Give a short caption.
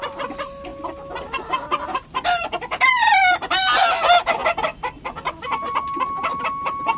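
A flock of domestic chickens: hens clucking while roosters crow several times.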